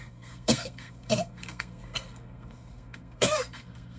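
A woman coughing in short harsh fits, about four coughs a second or so apart, with a raspy throat-clearing tail on the last. Her throat is sore and burning from smoking.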